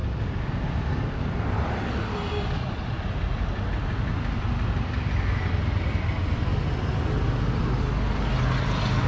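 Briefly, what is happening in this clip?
Street traffic.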